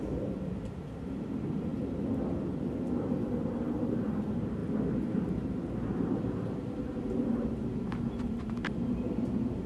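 Steady low outdoor rumble of distant engine noise, with a few faint clicks near the end.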